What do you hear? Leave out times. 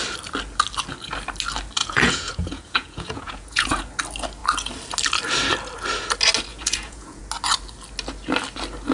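Close-miked chewing and crunching of a spicy Thai horseshoe crab egg salad with shredded raw vegetables and sour mango: a steady run of wet, crisp bites and chews.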